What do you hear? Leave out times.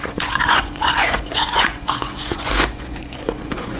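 Refrozen humidifier frost being bitten and chewed: a steady run of irregular, crisp crunches.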